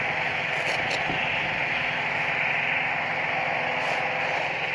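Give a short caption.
Engine-driven inflator fan running steadily, blowing air into a hot air balloon envelope during cold inflation.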